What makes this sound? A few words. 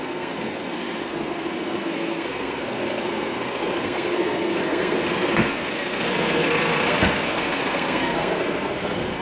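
car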